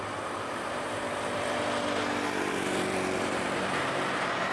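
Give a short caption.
Diesel trucks driving past one after another, each engine and its tyre noise swelling and fading.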